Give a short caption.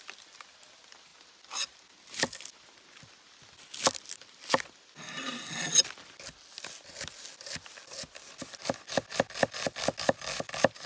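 A cleaver-style kitchen knife cutting onions on a wooden board: scattered single cuts and knocks as the onions are peeled and halved, a brief rustle of onion skin.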